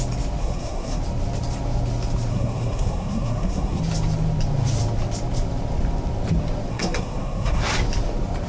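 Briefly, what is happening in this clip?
Baseball trading cards being handled: a few short clicks and slides as cards are flipped through and set down on a table, over a low steady hum.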